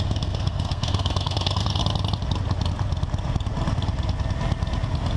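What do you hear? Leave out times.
Motorcycle engines running in a steady low rumble while cruising slowly, heard from on the bike.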